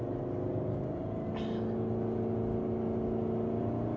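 Engine and road noise inside a moving RV's cab at highway speed: a steady hum with a short sharp rattle about one and a half seconds in.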